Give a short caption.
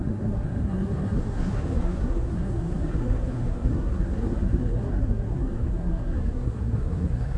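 Motorcycle running at a steady riding speed, with heavy wind rush on the microphone.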